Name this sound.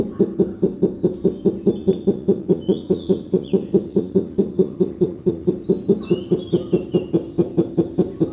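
owl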